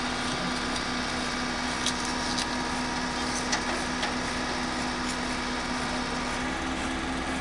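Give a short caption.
Doosan DH55 mini excavator's diesel engine running steadily while the hydraulics work the boom and bucket.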